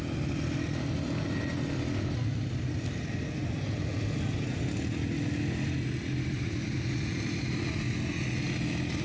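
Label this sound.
quad bike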